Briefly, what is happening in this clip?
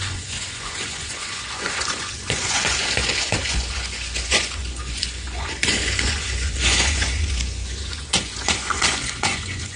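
Dry, dead garden plant stalks rustling, crackling and snapping as they are pulled out of the bed by hand and dragged across the dry debris, in irregular bursts with many small cracks.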